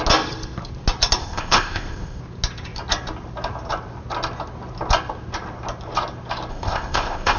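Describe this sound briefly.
Hand ratchet clicking in short irregular runs as a 3/4-inch socket tightens nuts on the steel bumper bracket bolts, with clinks of tools and hardware on steel.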